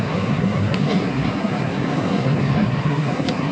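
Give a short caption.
Truck's diesel engine running steadily at low revs, heard from inside the cab as the lorry pulls slowly away, with a few faint clicks over the hum.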